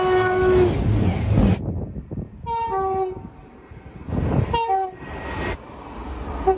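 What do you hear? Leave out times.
Horns of several passenger trains sounding as they pass at speed. The blasts range from short repeated toots to longer held notes, and some fall in pitch as the train goes by, over the rumble of the passing train. The sound breaks off abruptly several times as one pass gives way to another.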